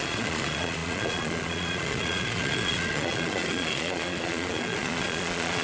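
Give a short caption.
V/Line N-class diesel-electric locomotive passing close by with its passenger train.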